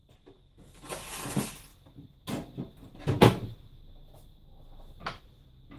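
Kitchen items being handled off-picture: a brief rustle, then two sharp knocks, the second the loudest, and a few lighter taps toward the end.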